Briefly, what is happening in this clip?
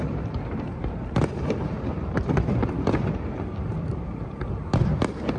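Aerial fireworks display.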